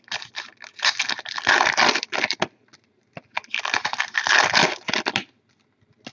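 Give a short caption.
Foil trading-card packs of 2014 Topps Chrome football being torn open and crinkled by hand, one after another: about eight bursts of crackling tearing separated by short pauses.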